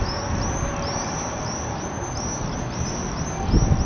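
A bird calling in a steady run of high, arched chirps, about three a second. Under it is a low, uneven rumble of wind on the microphone that swells about three seconds in.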